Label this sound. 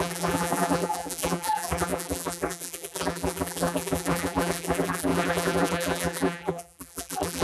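paintball marker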